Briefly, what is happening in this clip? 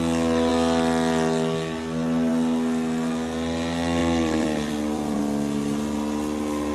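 Radio-controlled Yak aerobatic model airplane's engine and propeller running in flight. The pitch swoops up and down again and again as the plane throttles, manoeuvres and passes overhead.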